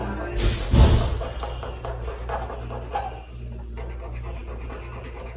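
Black marker scratching across paper as a drawing is coloured in, with a muffled thump about half a second in.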